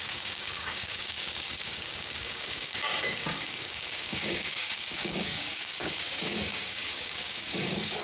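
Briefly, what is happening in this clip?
Ponnanganni (dwarf copperleaf) greens sizzling in a hot kadai with a steady hiss.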